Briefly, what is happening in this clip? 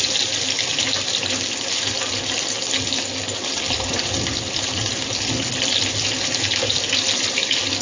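Chicken drumsticks deep-frying in hot oil: a steady sizzle with fine crackling. This is the late stage of frying, when the bubbling is settling and the chicken is nearly ready to come out.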